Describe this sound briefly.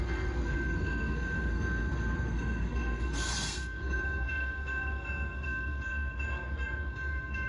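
Railroad crossing bell ringing steadily while loaded hopper cars of a BNSF rock train roll by.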